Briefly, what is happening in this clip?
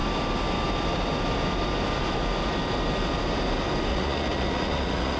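Jet-powered semi truck's jet turbine running while the truck sits still: a loud, steady rush with a high whine that slowly rises in pitch.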